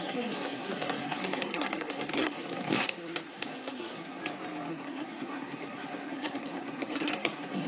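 Off-road motorcycle engine revving up and down in blips as the bike is worked over a tyre obstacle, with a loud burst of clattering about two and a half to three seconds in. Voices from onlookers are mixed in.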